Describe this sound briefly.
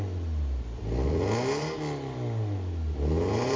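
Toyota FT86's flat-four engine blipped repeatedly through an aftermarket valved exhaust with the valve closed (Eco mode).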